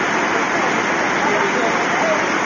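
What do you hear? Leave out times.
Large band sawmill running steadily, its blade sawing through a merbau log. A loud, even noise that does not let up.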